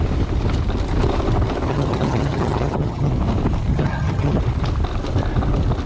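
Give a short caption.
Wind buffeting the microphone of a GoPro 9 action camera while riding an e-mountain bike down a trail.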